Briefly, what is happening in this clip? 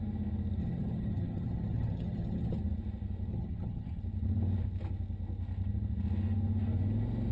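Kawasaki Teryx4 side-by-side's V-twin engine running under load while towing a felled tree on a strap, its pitch rising and falling repeatedly with the throttle.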